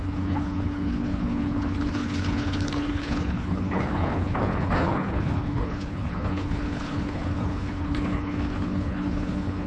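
Garaventa-CTEC Stealth II chairlift drive terminal running: a steady machine hum of several low tones under a noisy rush, with a brief louder rush about halfway through as chairs come round the bullwheel.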